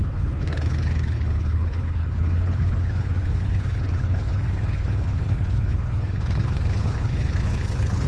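Can-Am Outlander 1000 ATV's V-twin engine running steadily at low speed as it rolls through mud, with a rushing, splashy hiss joining near the end as it reaches water.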